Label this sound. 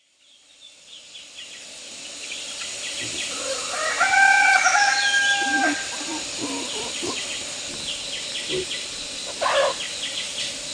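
rooster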